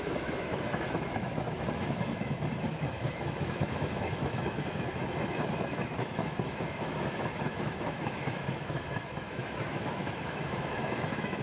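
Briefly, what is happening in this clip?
Loaded freight train rolling past close by behind a VL10U electric locomotive: a steady rumble of wagon wheels on rail with continual clickety-clack over the rail joints.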